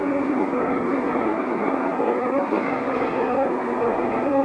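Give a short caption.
Bus engine and transmission running as the bus drives along, with a whine that climbs in pitch as it pulls away and shifts pitch several times with the gear changes.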